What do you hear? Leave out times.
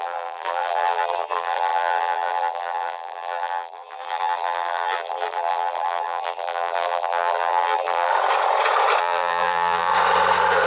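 JCB 3DX backhoe loader at work: its diesel engine running under a continuous clatter of rattles and scrapes from the bucket and linkage.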